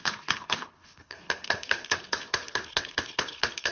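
Small hammer tapping quickly on a metal pin, about six light strikes a second, driving it into a BMW comfort access door handle. There is a short pause about a second in, then the tapping resumes.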